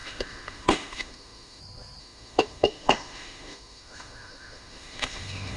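A knife blade chopping into the bark of an agarwood (Aquilaria) tree, cutting it away around an inoculation hole: one sharp strike about a second in, then three quick strikes close together around three seconds in. A steady high insect buzz runs underneath.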